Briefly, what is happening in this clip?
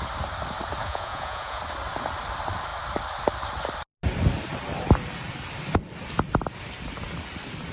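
Heavy rain and floodwater.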